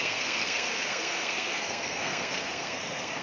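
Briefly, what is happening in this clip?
Sea waves washing against a rocky shoreline.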